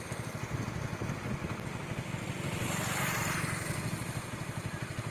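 Motorcycle engine running with a rapid low pulsing beat, swelling to its loudest about three seconds in as it passes close, then easing off.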